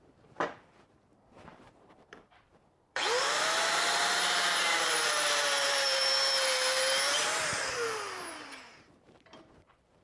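A sharp knock under half a second in, then an angle grinder with a cut-off wheel starts with a rising whine about two and a half seconds in and cuts through a metal paramotor frame tube for about four and a half seconds. The motor then spins down with a falling whine.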